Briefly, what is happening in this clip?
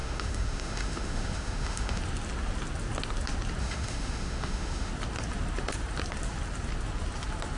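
Rain falling, with scattered single drops ticking sharply close by at irregular intervals over a steady low rumble.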